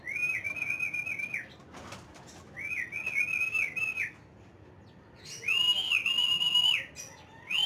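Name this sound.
whistling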